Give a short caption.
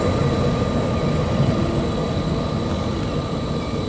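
Stadler FLIRT electric multiple unit passing along the platform. The hum of its running gear and wheels on the rails swells as the cars go by and fades as the train moves off.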